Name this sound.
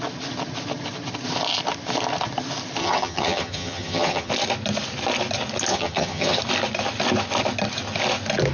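slime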